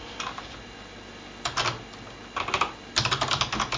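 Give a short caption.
Typing on a computer keyboard.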